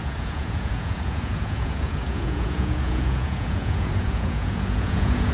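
Meat in sauce sizzling steadily on a large flat griddle, over a constant low rumble.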